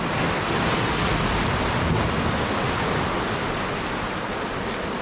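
Ocean surf washing on the shore, a steady rushing wash that swells a little over the first couple of seconds, with one small knock about two seconds in.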